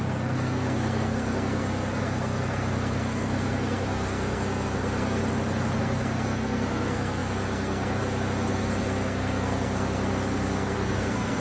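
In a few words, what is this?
diesel engine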